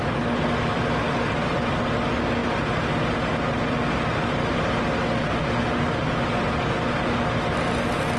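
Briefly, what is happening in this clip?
Shopsmith Mark V 520's motor running its sanding disc at a reduced speed of about 1,300 rpm, a loud, steady hum with the rush of a southern yellow pine round being sanded round against the disc.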